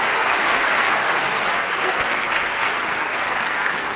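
Audience applauding, a dense steady clapping that slowly eases off toward the end.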